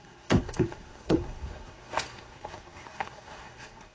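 Wooden cupboard door in a motorhome being handled: a series of knocks and clicks, the loudest about half a second and a second and a quarter in, then a run of lighter clicks.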